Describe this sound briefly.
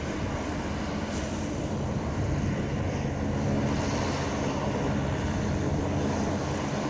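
Hovercraft's engines and twin ducted propellers running at speed, a steady drone with a rushing hiss, growing louder as the craft approaches.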